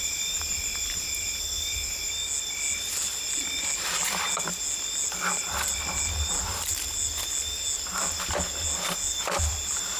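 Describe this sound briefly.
Insect chorus chirring steadily in several high pitches, with a few sharp knocks or clicks scattered through.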